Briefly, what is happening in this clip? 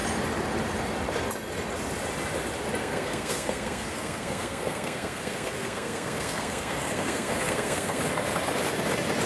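Freight cars of a mixed freight train rolling past close by: steel wheels running over the rails in a steady noise that barely changes as car after car goes by.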